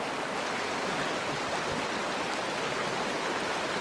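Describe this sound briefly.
Steady rushing of a flowing stream.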